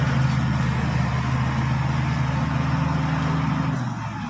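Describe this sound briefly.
Diesel engine of a Shantui SD16 crawler bulldozer working under load as it pushes a mound of earth with its blade.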